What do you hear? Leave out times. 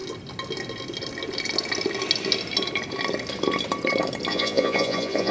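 Just-boiled water poured from an electric kettle into a glass bottle.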